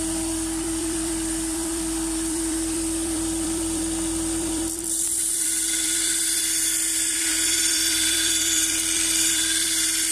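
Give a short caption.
Sealey 25 mm belt sander starting up and running with a steady hum, its worn belt grinding the steel edge of a lawn mower blade.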